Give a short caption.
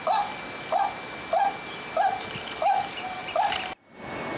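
Common moorhen calling.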